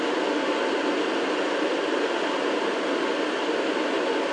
Castell de Sant Ferran, Alicante, Spain - (17) Ventillator on the Castell de Sant Ferran
Stereo recording of the ventillator on the Castell de Sant Ferran
recorded with Zoom H2n
sound posted by Katarzyna Trzeciak